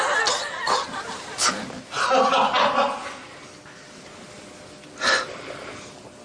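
Laughter, loudest in a run of bursts about two to three seconds in, then dying away, with one short burst near the end.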